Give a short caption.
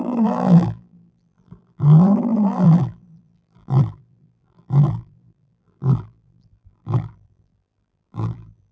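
Male lion roaring.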